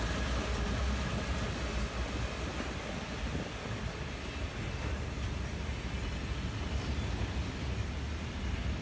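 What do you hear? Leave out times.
A B class locomotive's EMD two-stroke diesel engine running as it passes close by.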